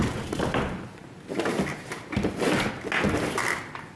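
Handling noise from the assembled sled being moved and touched: a thump at the start, then irregular rustling and scraping.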